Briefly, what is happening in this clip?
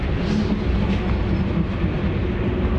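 Running noise inside a commuter train car: a steady rumble of the moving train.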